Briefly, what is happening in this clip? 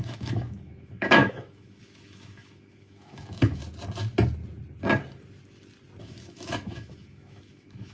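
Kitchen knife chopping fresh coriander and parsley on a wooden cutting board: irregular clusters of sharp knocks as the blade strikes the board.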